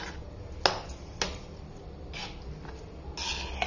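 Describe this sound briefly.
A metal spoon mixing curd into cooked rice on a plate.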